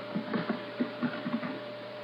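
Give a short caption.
Computer keyboard keys and mouse buttons clicking at an irregular pace, a dozen or so faint taps, over a steady faint electrical hum.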